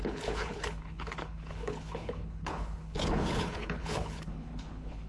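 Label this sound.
cardboard box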